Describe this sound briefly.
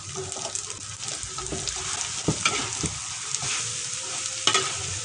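Rice vermicelli frying in a metal wok with a steady sizzle, while a metal spatula stirs and tosses it, scraping and clanking against the pan.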